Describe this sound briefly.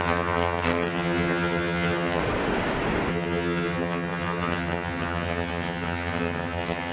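Steady rush of sea wash and wind, with wind buffeting the microphone.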